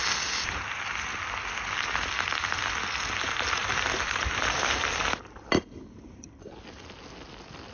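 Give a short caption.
Napa cabbage, leek and wagyu beef slices sizzling in a cast-iron sukiyaki pan over charcoal, a steady dense frying hiss that jumps louder and softer at several cuts.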